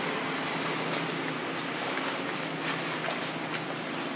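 Forest insects droning steadily on one high pitch over a broad background hiss, with a few faint short ticks in the second half.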